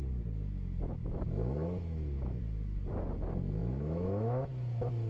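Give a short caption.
2016 Subaru WRX's turbocharged 2.0-litre flat-four revved in park through a resonated 3-inch Nameless Performance midpipe and axle-back muffler delete: about five quick blips, each rising and falling back, held to about 4,000 rpm by the rev limit in park. Wind is on the microphone.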